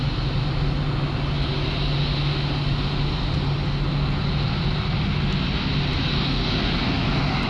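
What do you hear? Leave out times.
Boeing 737 airliner's jet engines running as it taxis and turns on the runway: a steady low hum with a high whine.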